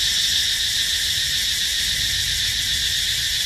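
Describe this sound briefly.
Steady chorus of insects, an unbroken shrill drone that neither rises nor falls, over a low rumble.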